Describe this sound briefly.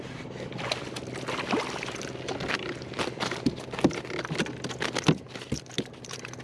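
Small porgy landed in a kayak.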